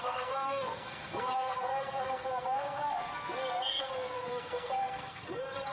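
A voice calling out in long, drawn-out phrases, repeated several times, each one rising, holding and falling in pitch, over the steady rumble of crowded street traffic.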